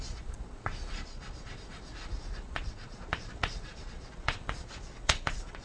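Chalk writing on a blackboard: faint, scattered taps and short scratches as letters are written, coming more often in the second half.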